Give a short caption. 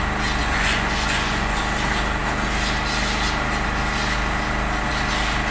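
Pressure washer running steadily as a car is washed, its motor note and spray hiss shifting a few times.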